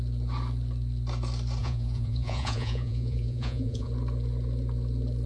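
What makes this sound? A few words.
pottery wheel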